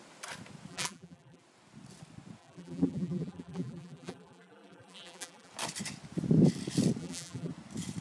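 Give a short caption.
Handling noise from an airsoft SCAR-H rifle and its padded soft gun case: scattered sharp plastic clicks and knocks.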